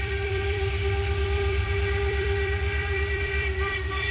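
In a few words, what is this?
train whistle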